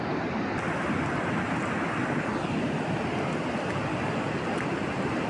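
A fast mountain river rushing over rapids: a steady, loud whitewater noise with no breaks.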